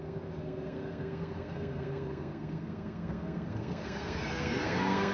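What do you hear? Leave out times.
Ski-Doo Plus X two-stroke snowmobile engines running at the drag-race start line.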